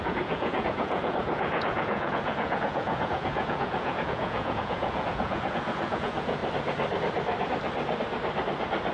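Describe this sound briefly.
Victorian Railways Y class 0-6-0 steam locomotive Y112 working hard up a steep grade, its exhaust beating in a quick, even chuff with a hiss of steam.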